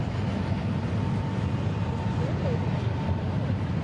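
Steady low rumble of a Norfolk Southern freight train's diesel locomotives, with a faint high steady whine from about half a second in until just past three seconds.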